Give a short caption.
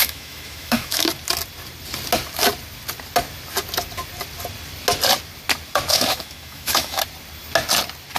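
Machete chopping into a standing bamboo culm.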